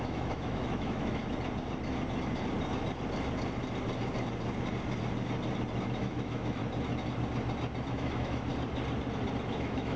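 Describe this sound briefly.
Diesel locomotive engine running steadily as it hauls a train of open freight wagons slowly past, with the wagon wheels rolling over the rails.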